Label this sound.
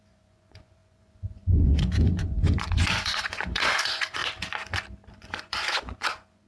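plastic bag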